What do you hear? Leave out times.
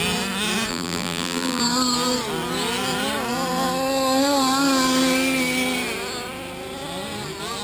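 Several large-scale petrol RC buggies with small two-stroke engines buzzing and revving together as they race, their pitches rising and falling and overlapping.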